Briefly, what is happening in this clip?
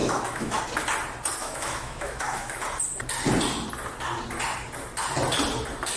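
Table tennis ball clicking off rubber paddles and bouncing on the table in continuous rallies, a quick, steady stream of sharp clicks.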